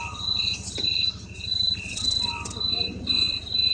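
Crickets chirping in an even, repeating rhythm of about two to three high chirps a second, over a steady low hum.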